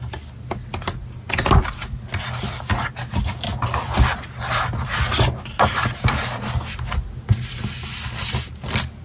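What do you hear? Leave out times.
Pages of a hardcover album photobook being turned and handled: paper rustling and sliding in short, irregular strokes.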